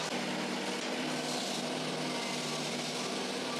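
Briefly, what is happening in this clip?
Summit compact tractor engine running at a steady throttle while its front-loader bucket scrapes up dirt.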